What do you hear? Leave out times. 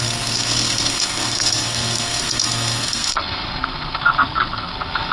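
Light clicks and ticks of a small screwdriver and small machine screws being worked as a Tortoise switch machine is fastened to a styrene bracket, over a steady low hum.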